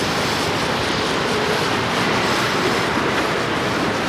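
Steady city street ambience: an even rush of distant traffic, with no single event standing out.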